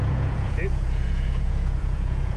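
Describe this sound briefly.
Semi truck's diesel engine running steadily at low speed while the rig is maneuvered backward.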